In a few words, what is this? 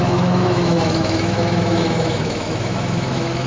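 lawn mower engine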